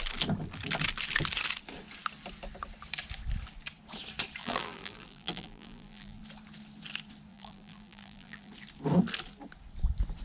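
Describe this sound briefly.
Scattered clicks and rustles of fishing tackle being handled as a small snapper is let go from a lip grip and a lure is cast and worked back.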